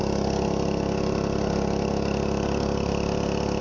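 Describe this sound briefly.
Monster Moto 105 mini bike's 105cc single-cylinder four-stroke engine running steadily.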